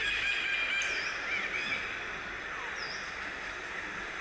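High-pitched animal calls over steady outdoor background noise: a layered squealing call about a second long at the start, then a few short chirps and a falling call, and another brief call near the end.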